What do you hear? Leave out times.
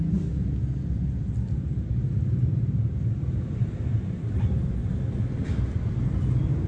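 A steady low outdoor rumble.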